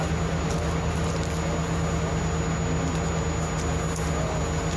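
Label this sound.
fire truck engine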